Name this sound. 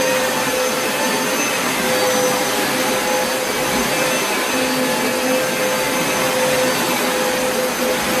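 carpet cleaner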